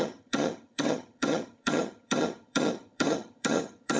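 Hammer striking a valve guide driver, pressing a new valve guide bushing into the exhaust valve guide of a 5 hp Briggs & Stratton flathead engine block. Even, not-too-hard taps about twice a second, about ten in all, each with a short metallic ring.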